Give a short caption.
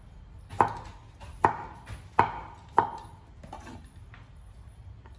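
Cleaver chopping mushrooms on a wooden cutting board.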